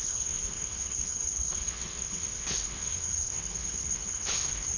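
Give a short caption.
Steady high-pitched drone of insects.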